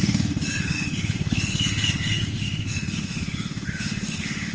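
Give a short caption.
Many birds chirping and calling in short, quick notes over a steady low rumble.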